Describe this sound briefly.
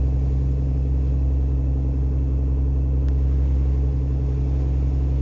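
Boat's engine running steadily under way: a loud, even low hum that holds the same pitch throughout, over a steady hiss.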